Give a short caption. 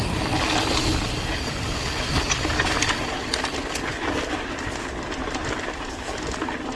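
Canyon Grand Canyon AL SL 9.0 mountain bike rolling over a rough dirt forest trail: tyres rumbling and the bike rattling with many small clicks.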